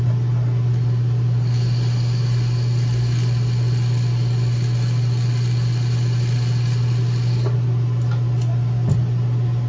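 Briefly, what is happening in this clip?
Jeweler's electric polishing motor running with a steady, loud hum while a gold chain is polished.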